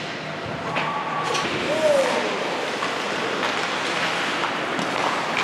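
Ice hockey rink noise: a steady wash of crowd and arena sound with a few sharp knocks. A short held tone sounds a little over half a second in, and a single raised voice calls out about one and a half seconds in.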